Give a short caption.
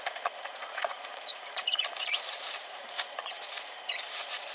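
A box cutter scratching and clicking as it slits the tape on a cardboard box.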